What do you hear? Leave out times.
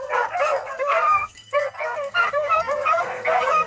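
A pack of beagles baying together in full cry, many voices overlapping without a break, as the hounds run a rabbit's scent trail.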